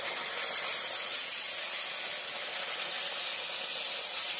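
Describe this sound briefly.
Freshly added potato wedges frying in hot oil in a kadhai: a steady sizzle.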